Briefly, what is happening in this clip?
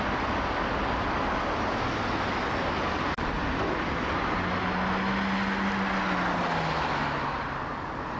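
Road traffic.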